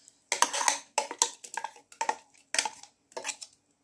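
Steel spoon clinking and scraping against a stainless-steel mixer-grinder jar as ground masala paste is knocked out into a pressure cooker: a string of irregular, sharp metallic taps with quiet gaps between them.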